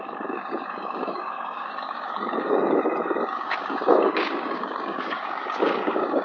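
Crawler bulldozer's engine running, with a pickup truck driving off toward it. The engine noise swells in surges from about two seconds in, and a few sharp clicks are heard.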